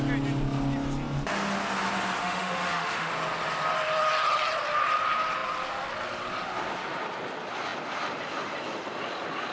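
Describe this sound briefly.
Racing car engines running hard on a circuit, several cars passing one after another, the pitch rising and stepping down as they accelerate and change gear.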